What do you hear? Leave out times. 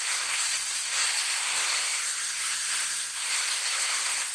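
Electric angle grinder with an abrasive disc grinding along the edge of a granite countertop to shape a bevel: a steady hissing grind with the motor's hum beneath.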